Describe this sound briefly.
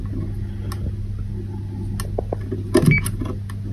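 HKC alarm keypad giving a short high beep at each key press while the manufacturer's passcode is keyed in. About fourteen beeps come in small groups with pauses between, each with a light tap of the key, over a faint steady low hum.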